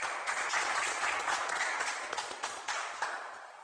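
Audience applauding. It breaks out suddenly and dies away over about three seconds.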